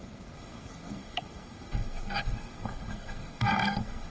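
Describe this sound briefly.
Young striped skunks scratching and rustling in dry wood-chip mulch close to the camera.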